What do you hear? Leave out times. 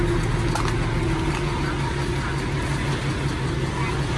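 Komatsu D51PX bulldozer's diesel engine running with a steady drone.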